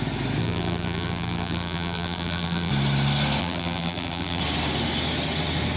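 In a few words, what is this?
road traffic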